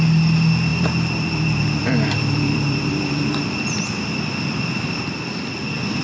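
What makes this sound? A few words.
vehicle engine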